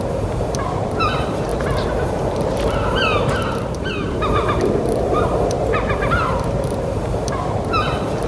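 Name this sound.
sky noise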